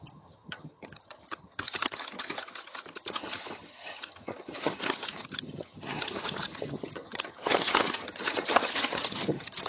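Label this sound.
pine branches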